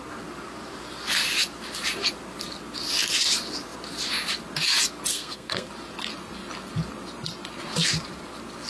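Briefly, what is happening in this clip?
A spatula mashing and scraping cream cheese and sugar in a glass bowl: a string of short soft scrapes and squishes. Later come a sharp tap and a brief ringing clink of utensil or jar against glass.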